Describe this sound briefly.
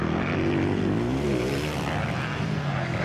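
Several 450-class motocross bikes racing, their engines revving up and down in overlapping waves as riders work the throttle through the track.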